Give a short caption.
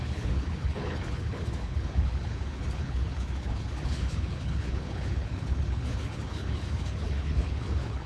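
A train rolling by: a steady low rumble with faint clicks from the wheels now and then.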